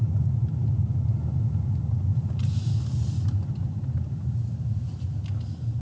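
A car's steady low rumble of engine and road noise. Near the end it gives way to a brighter hiss.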